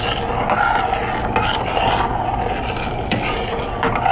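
Metal spoon stirring rice and water in a stainless steel pot, scraping along the pot, with a few sharp clicks of the spoon against the metal.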